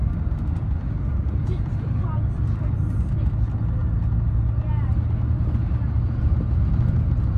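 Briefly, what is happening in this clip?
Cabin noise of a 2011 VDL Bova Futura coach on the move: a steady low drone of engine and road rumble, with tyre noise over it.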